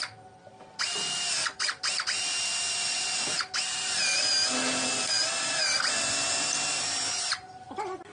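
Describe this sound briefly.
Cordless drill boring through green bamboo poles, its motor whine dipping and recovering in pitch as it bites, in two long runs. Between and after the runs come series of rapid, evenly spaced knocks.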